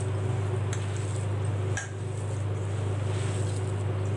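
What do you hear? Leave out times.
Hands squishing and mashing soaked flattened rice (aval) with spices in a steel bowl, with a few light clicks against the bowl. All of it sits over a steady low hum.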